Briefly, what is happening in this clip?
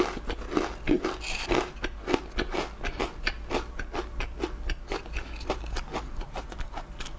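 Crisp seaweed crackers being bitten and chewed close to the microphone: a dense, steady run of sharp crunches.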